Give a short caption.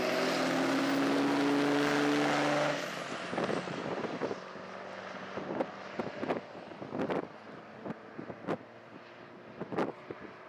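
Diesel pickup trucks making a drag-strip run.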